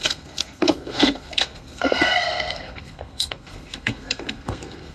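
Irregular light clicks and taps of small parts and tools being handled during radio wiring work, with a short rustling noise about two seconds in.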